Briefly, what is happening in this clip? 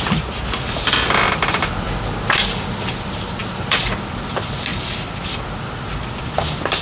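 Paper rustling and handling noise as a read-along booklet is picked up and its pages held open.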